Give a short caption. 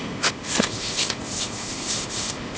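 Hands rubbing and pressing a glued card-stock panel flat onto a folded card base: a run of dry, papery swishing strokes.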